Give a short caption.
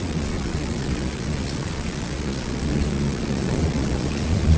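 Thunder rumbling in several low, rolling swells over steady rain.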